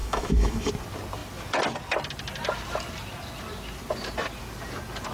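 Scattered handling knocks and clicks, with a low thump under half a second in and a loud sharp click about one and a half seconds in, followed by a quick run of fine ticks.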